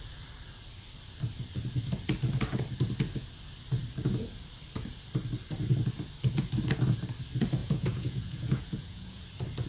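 Typing: a fast, irregular run of soft taps and clicks, starting about one and a half seconds in and stopping shortly before the end.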